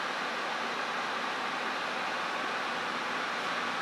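Steady, even hiss of moving air, typical of grow-room ventilation fans, with no other events.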